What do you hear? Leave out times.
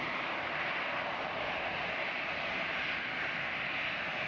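Jet engines of an easyJet Airbus A320-family airliner running at taxi power as it rolls along the taxiway, a steady jet rush.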